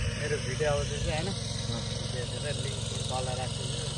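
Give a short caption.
Men talking, over a steady low rumble.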